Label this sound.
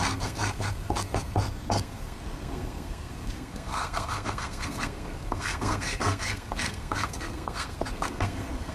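pastel stick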